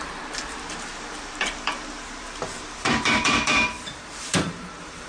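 A wooden spatula stirring in an enamelled cast-iron Dutch oven with a few light clicks, then four or five quick knocks with a short ring about two and a half seconds in as the spatula hits the pot, and one more knock later.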